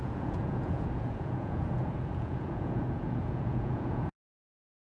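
Steady road and engine noise of a moving car, which cuts off abruptly to dead silence about four seconds in.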